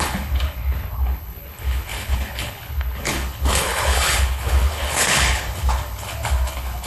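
A blade cutting and scraping through taped cardboard around the lid of a parcel tube, in irregular clicks and scrapes, with one louder rasp about five seconds in.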